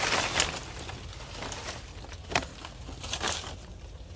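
Dry twigs and leaf litter cracking and crunching, with a cluster of snaps about half a second in and a few single sharp cracks later, over a steady low rumble.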